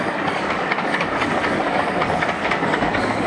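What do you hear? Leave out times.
A train running along the track, its wheels clattering over the rail joints.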